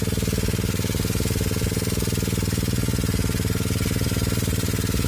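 Small four-stroke engine (General brand) driving a portable shallot-watering pump, running steadily at constant speed with a fast, even putter.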